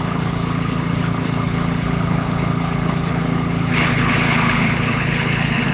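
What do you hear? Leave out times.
Lawn tractor engine running steadily under load as it tows a log in a wheeled logging arch.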